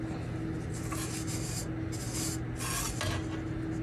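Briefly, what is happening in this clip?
Quick runs of scratchy rubbing strokes on the metal housing of a dusty ASIC miner as the dust is cleaned out of it, over a steady low hum.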